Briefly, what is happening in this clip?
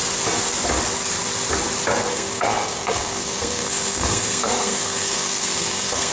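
Grated coconut, onion, dried red chillies and curry leaves dry-roasting in a nonstick pan without oil: a steady sizzle, with the wooden spatula scraping and tapping the pan now and then as it is stirred.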